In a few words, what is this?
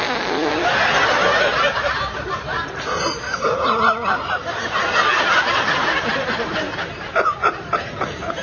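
laughter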